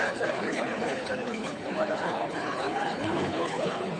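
Crowd chatter: many people talking at once at tables in a large dining hall, a steady babble of overlapping voices with no single voice standing out.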